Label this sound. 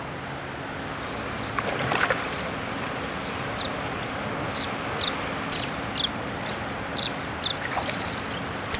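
water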